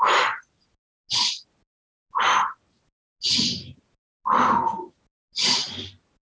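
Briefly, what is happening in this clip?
A woman breathing rhythmically in time with twisting movements.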